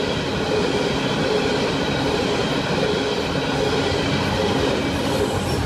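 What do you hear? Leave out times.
Florida East Coast Railway freight train's cars rolling past at steady speed: steel wheels on rail make a continuous rumble with steady high ringing tones over it.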